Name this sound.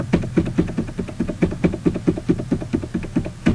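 computer keyboard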